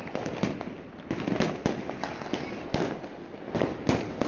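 Fireworks and firecrackers going off all around: irregular bangs and pops, several a second, over a continuous background of more distant explosions. The loudest bang comes about four seconds in.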